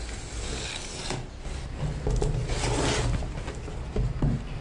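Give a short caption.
Cardboard box handled on a wooden table: packing tape sliced with a box cutter, with irregular scrapes, taps and rustles of cardboard and tape as the box is cut and opened.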